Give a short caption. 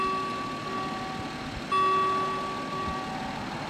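German level-crossing warning bells striking while the barriers are down.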